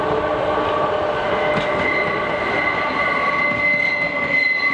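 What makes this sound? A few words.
train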